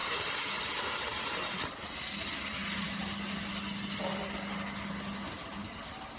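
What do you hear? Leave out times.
CNC plasma torch cutting steel square tube: a loud, steady hiss of the plasma arc and gas jet.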